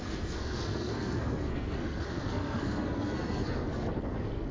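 Freight train tank cars rolling past close by, their steel wheels running on the rails in a loud, steady noise.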